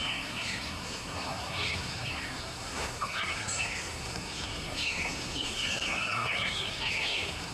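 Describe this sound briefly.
Many short bird chirps and calls come and go over a steady high hum.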